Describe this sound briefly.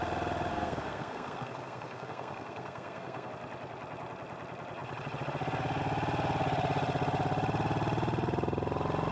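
Motorcycle engine running while riding in slow traffic. It revs up several times as the bike pulls away and shifts gears.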